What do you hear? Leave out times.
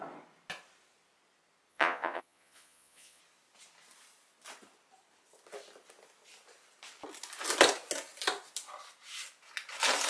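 Ceramic mug and spoon clinking and clattering in a long run of quick knocks while hot cocoa is made.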